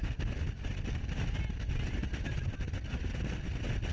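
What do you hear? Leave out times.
Speedboat running at speed over open sea: a steady, loud rush of engine, wind and spray.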